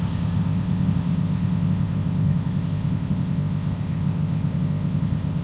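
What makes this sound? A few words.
appliance hum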